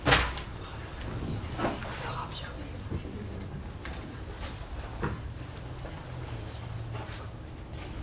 Place de la Légion dHonneur, Saint-Denis, France - Médiatheque Centre Ville - Espace Travaille
The working space, mostly filled with young students working and whispering very respectfully (recorded using the internal microphones of a Tascam DR40).